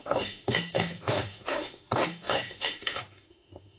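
Metal spoon scraping and stirring dry urad dal across a coated frying pan, about three strokes a second, stopping about three seconds in with one more stroke near the end. The lentils are being dry-roasted until light brown.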